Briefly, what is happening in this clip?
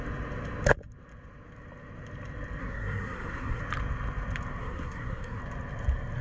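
Underwater noise picked up by a diver's camera: a low rumble of water and movement with a faint steady hum and scattered clicks.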